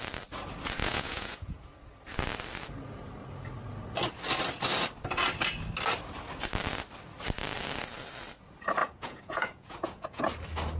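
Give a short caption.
Workshop sounds: a run of sharp clicks, scrapes and knocks.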